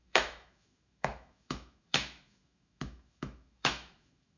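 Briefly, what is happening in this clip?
Body percussion played with the hands, patting the chest in a repeating rhythm.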